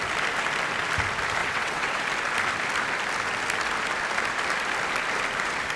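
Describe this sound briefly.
Concert audience applauding steadily at the close of an orchestral performance.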